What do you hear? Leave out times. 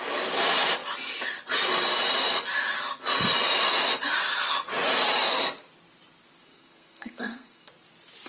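A person blowing on freshly painted toenails to dry the nail polish.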